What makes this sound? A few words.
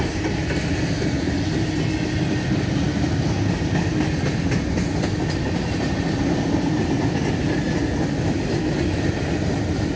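freight train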